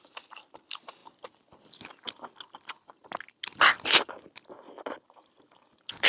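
A man eating a mutton leg piece with his hands, biting and tearing meat off the bone and chewing, with many small mouth clicks and two louder bites about four and six seconds in.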